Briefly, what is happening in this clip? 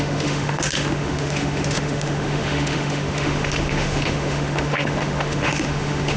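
Close-up biting and chewing of a charcoal-dough pizza crust: scattered crunchy clicks and crackles of the crust breaking between the teeth, over a steady low hum.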